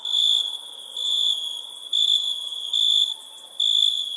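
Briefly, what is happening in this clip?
Crickets chirping at night.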